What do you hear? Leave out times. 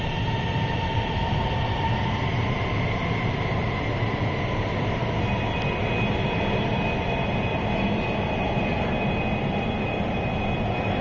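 Guangzhou Metro Line 18 train pulling out of the station and accelerating into the tunnel: a steady rail rumble with faint whining traction-motor tones that shift upward in pitch as it gathers speed.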